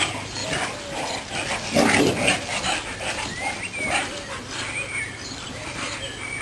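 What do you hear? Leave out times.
Two dogs, a boxer and a Dogue de Bordeaux, playing rough: panting.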